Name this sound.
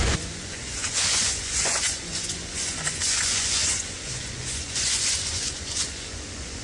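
footsteps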